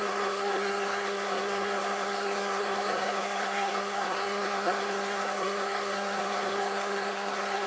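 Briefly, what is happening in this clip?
Metal lathe running steadily, its motor and gearing giving a constant hum with several fixed tones.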